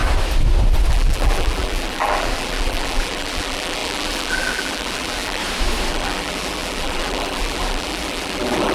Gorzów Wlkp Zamoście ul.Wawrzyniaka, Gorzów Wielkopolski, Polska - Railway station and scrap metal purchase.
Old railway station on the south side of the Warta river. There is the scrap metal purchase next to it. The recording comes from a sound walk around the Zawarcie district. Sound captured with ZOOM H1.
lubuskie, RP, 13 August, 13:05